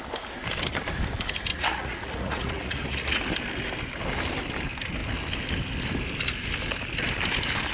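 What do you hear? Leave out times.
Giant Trance full-suspension mountain bike descending a dirt trail: steady tyre rumble with repeated knocks and rattles as it hits roots and rocks, and wind buffeting the microphone.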